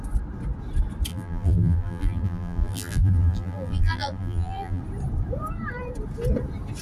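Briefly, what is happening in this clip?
Road noise inside a car cruising on a highway: a steady low rumble of tyres and engine.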